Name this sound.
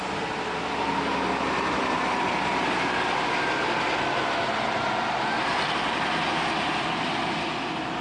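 bus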